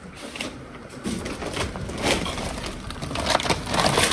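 A plastic shopping bag rustling and crinkling as a hand rummages inside it, in irregular crackles that start about a second in and get louder toward the end.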